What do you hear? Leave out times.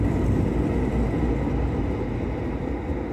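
Tyne and Wear Metrocar train pulling away from the platform: steady rail running noise with a faint high whine, slowly fading as the train draws off down the line.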